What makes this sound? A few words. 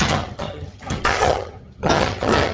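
hand tools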